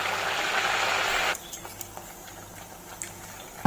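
Hot oil sizzling around a rice-dough puri deep-frying in an iron kadai. It cuts off abruptly about one and a half seconds in, leaving only a faint hiss.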